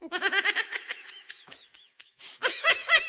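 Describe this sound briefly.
High-pitched, fast, pulsing laughter.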